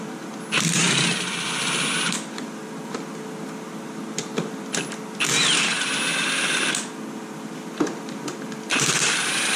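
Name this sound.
power tool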